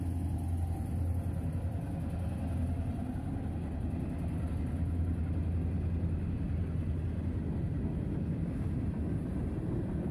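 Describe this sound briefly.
CN GP38-2 diesel locomotive's engine growing louder as it approaches and passes, with a steady low drone.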